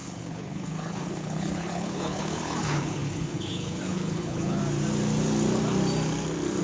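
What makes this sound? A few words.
vehicle engine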